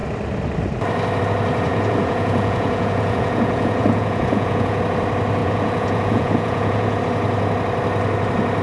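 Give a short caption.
Heavy site machinery of a directional drilling pull-back running steadily, a continuous engine drone with several steady hums.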